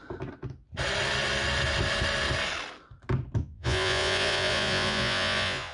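Draper 3.6V cordless screwdriver running in bursts of about two seconds as it drives screws out of a plastic tool housing, with short clicks and taps in the pauses between runs.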